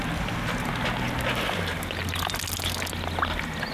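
Water trickling and dripping out of a dry-suit glove held upside down, in faint irregular drips: the dry suit has leaked and taken on water.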